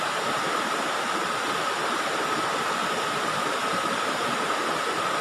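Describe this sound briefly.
Steady rush of flowing river water, with a thin, steady high-pitched whine over it.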